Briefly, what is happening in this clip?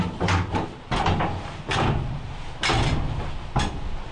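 Irregular clunks, knocks and clatter of hands working with sheet-metal stovepipe and tools.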